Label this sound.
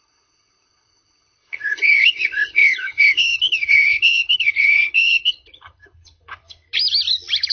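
songbird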